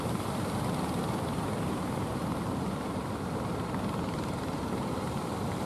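Steady low drone of a wooden fishing boat's engine under way, blended with the rush of surf.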